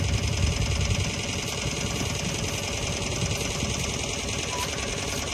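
An engine running steadily with a fast, even low pulse.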